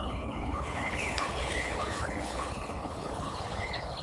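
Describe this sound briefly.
Many small birds chirping and calling over a steady outdoor background.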